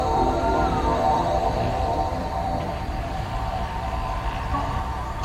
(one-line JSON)
{"title": "Gruia, Klausenburg, Rumänien - Cluj, Fortress Hill project, emotion tube 1", "date": "2014-05-27 09:40:00", "description": "At the temporary sound park exhibition with installation works of students as part of the Fortress Hill project. Here the sound of emotions and thoughts created with the students during the workshop and then arranged for the installation coming out of one tube at the park. In the background traffic and city noise.\nSoundmap Fortress Hill//: Cetatuia - topographic field recordings, sound art installations and social ambiences", "latitude": "46.77", "longitude": "23.58", "altitude": "375", "timezone": "Europe/Bucharest"}